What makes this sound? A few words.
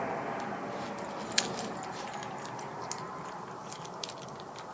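action figure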